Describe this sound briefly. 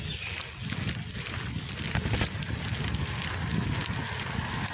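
Wind buffeting a phone's microphone during a bicycle ride.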